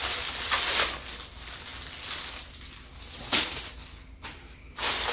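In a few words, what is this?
plastic bag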